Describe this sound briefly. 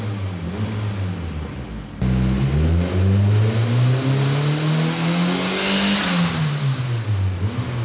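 Turbocharged Honda B18 non-VTEC four-cylinder running under part throttle on a hub dyno, its revs falling.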